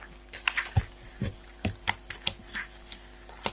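Paper and card pages of a tiny spiral-bound planner being handled and turned, with a string of light, irregular clicks and rustles.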